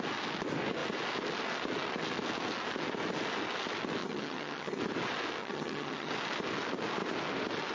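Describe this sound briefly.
Aerial firework shells bursting in a dense, continuous barrage: many overlapping bangs and crackles with no break between them.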